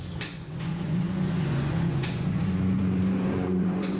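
A motor vehicle engine running steadily close by, its pitch rising a little about a second in and again near the end. A couple of light metal clinks from steel sprockets and a ruler being handled.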